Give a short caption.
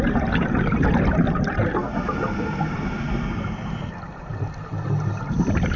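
Scuba diver breathing through a regulator underwater.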